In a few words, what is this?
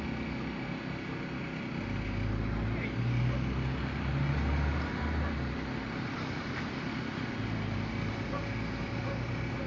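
vehicle engine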